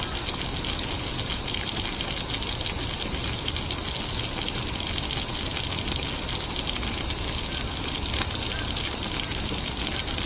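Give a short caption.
Steady, even hiss throughout.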